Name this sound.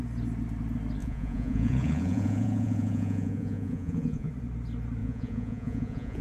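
car engine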